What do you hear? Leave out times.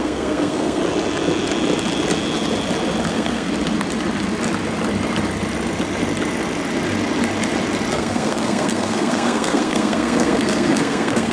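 OO gauge model trains running on the track: a steady, clicking rattle of wheels on rails with motor noise.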